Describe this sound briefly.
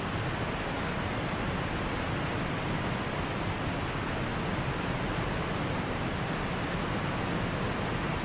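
River rapids rushing steadily, a loud even roar of fast white water.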